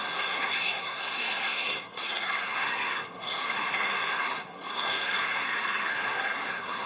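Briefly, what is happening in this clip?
A wood-turning chisel cutting into a spindle spinning on a lathe, making a continuous rasping scrape over steady whining tones.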